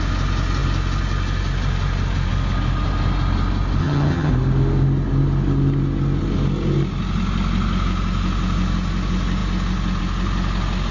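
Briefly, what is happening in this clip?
Ford 7.3 L Powerstroke turbo-diesel V8 idling steadily, heard at the back of the truck by the exhaust.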